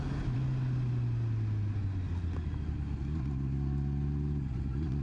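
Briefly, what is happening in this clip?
Honda CB650R's inline-four engine running at steady cruising revs, with wind and road noise.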